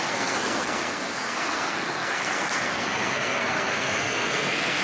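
Sea surf washing and breaking against rocks, a steady rushing noise.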